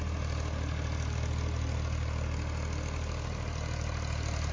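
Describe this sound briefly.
Fiat tractor's diesel engine running steadily under load as it pulls a cultivator through the soil.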